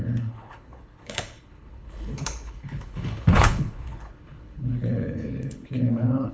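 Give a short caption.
Scattered clicks and knocks of plastic and metal parts as an Apple Extended Keyboard II is handled with its keycaps off.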